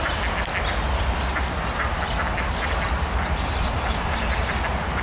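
Ducks quacking, short calls scattered through, over a steady low rumble.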